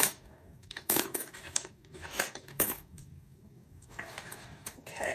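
Loose coins clinking in a small zippered pouch as they are handled, in several short separate jingles, with rustling of the pouch between them.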